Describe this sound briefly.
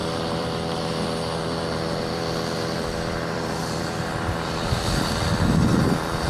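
A 32cc two-stroke Craftsman string-trimmer engine, converted into an outboard motor, drives a canoe at a steady high speed and is heard up close.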